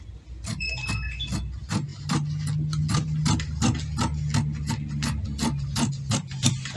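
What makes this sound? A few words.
scissors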